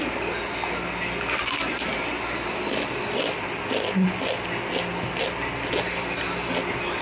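Crisp crunching as a piece of raw lalap vegetable is bitten about one and a half seconds in, followed by chewing with short crunches roughly twice a second.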